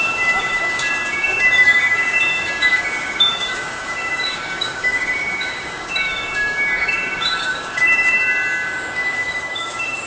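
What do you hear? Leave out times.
Wind chimes ringing in gusty wind: many clear, overlapping tones struck at random, with the wind's hiss underneath.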